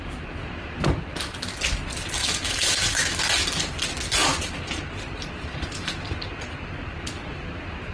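Foil wrapper of a Panini Contenders basketball card pack crinkling and tearing as it is ripped open by hand, a cluster of crackles from about half a second in until about four and a half seconds in, loudest near the end of that stretch. A short soft thump comes right at the start.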